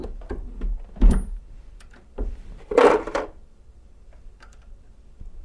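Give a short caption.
Turret reloading press worked by hand to size brass rifle cases: scattered metal clunks and clicks as cases are set in the shell holder and the ram is cycled.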